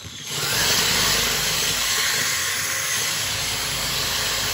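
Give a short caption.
Ryobi electric drill drilling out the rivets of a circuit breaker case.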